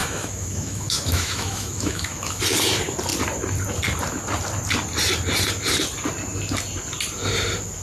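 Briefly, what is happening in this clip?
Close-miked chewing and lip-smacking of a person eating rice and pork by hand: many short, irregular wet clicks and smacks.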